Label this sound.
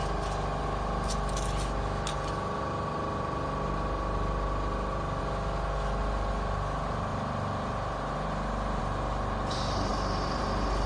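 blister machine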